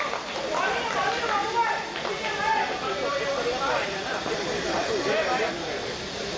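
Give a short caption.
Several voices talking and calling out over one another.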